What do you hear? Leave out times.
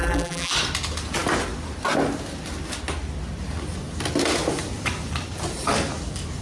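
Footsteps crunching and scraping over fallen plaster and rubble on a bare floor: about six irregular crunches.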